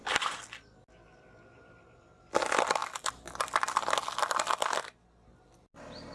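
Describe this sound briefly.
Car tyre crushing plastic objects such as bottles and toys.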